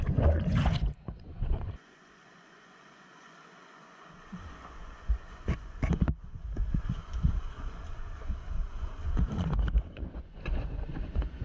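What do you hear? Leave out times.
Whitewater rapids rushing around a kayak, with water and wind buffeting the camera microphone into a deep rumble and paddle strokes splashing.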